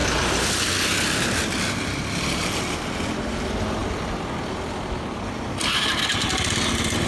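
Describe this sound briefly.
Street traffic on a wet road.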